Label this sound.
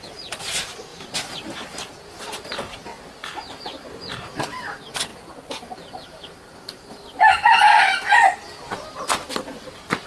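rooster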